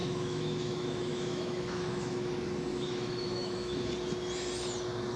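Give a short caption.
Steady low background hum with a constant mid-pitched tone over a faint rumble.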